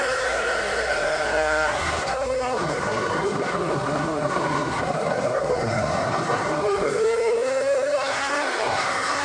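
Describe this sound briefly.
Toyota 3.0-litre V10 Formula 1 engine heard onboard at full race pace. Its pitch climbs in quick steps through several upshifts, holds high down the straight.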